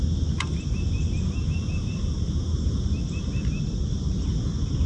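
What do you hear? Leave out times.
Insects chirping in short repeated trains over a steady high buzz, with a steady low rumble underneath.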